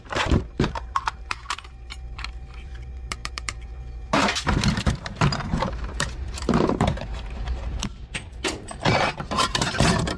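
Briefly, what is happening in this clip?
Plastic housing and inner frames of a Keurig coffee machine being pried apart and handled by hand: an irregular run of snaps, knocks and clinks of plastic and small metal parts on a workbench.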